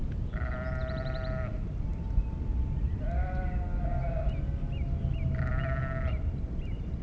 sheeps in cimice valey
sounds of grazing sheeps in the nature reservation in Cimice
May 2011